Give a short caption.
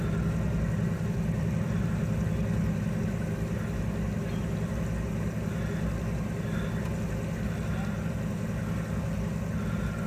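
Steady drone of an idling engine, heard from inside a parked car's cabin.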